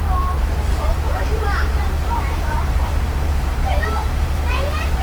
after a heavy storm a lot of water gathered behind the building so a fire brigade has been called to pump out all the water. hum of the fire truck's engine, blips of fireman shortwave transmiter and bitcrushed conversation over the radio. dogs barking with fantastic reverb over the nearby big apartment buildings. kids playing in the water, running around in their wellingtons (roland r-07)